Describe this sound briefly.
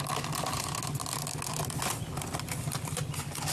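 Hard clear plastic clamshell packaging being handled and opened, with irregular crackles, clicks and scrapes of the plastic.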